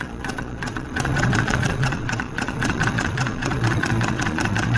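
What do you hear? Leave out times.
Consew 289RB-2 post-bed walking-foot lockstitch industrial sewing machine sewing steadily through muslin.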